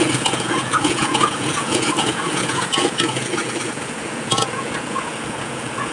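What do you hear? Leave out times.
A steel ladle stirring chopped tomatoes in hot oil in an aluminium pot, scraping and clicking against the metal, over a steady frying sound.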